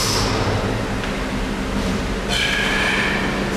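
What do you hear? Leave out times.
A lifter's forceful breaths while squatting a 150 kg barbell.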